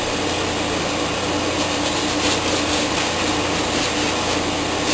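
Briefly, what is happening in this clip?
Stiff bristle brush dabbing and scrubbing oil paint onto a stretched canvas.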